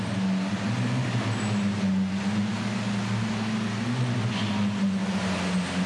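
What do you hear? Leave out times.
Lamborghini Aventador's V12 idling as the car pulls slowly forward, its pitch rising and falling a little with light throttle, echoing in an underground car park.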